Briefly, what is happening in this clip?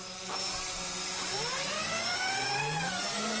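Several electric multicopter motors and propellers on a large RC VTOL jet whining as they spin up, their pitch rising and falling together as the craft lifts off into a hover.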